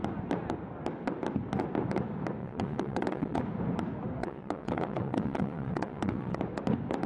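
Aerial fireworks shells bursting in a rapid barrage: several sharp bangs a second over a steady din of overlapping explosions.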